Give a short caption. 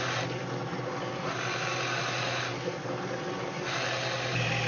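Benchtop drill press motor running steadily while a 1-inch Forstner bit bores into a block of wood; the cutting noise swells and fades several times as the bit is fed in and eased back.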